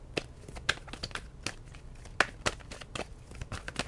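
Tarot cards being shuffled by hand: about a dozen sharp, irregularly spaced card snaps and clicks.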